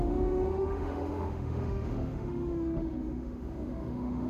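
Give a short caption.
Car engine heard from inside the cabin, its note rising under acceleration and dropping back several times.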